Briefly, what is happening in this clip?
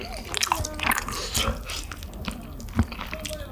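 A person chewing close to the microphone, with crisp crunching bites and quick clicks throughout.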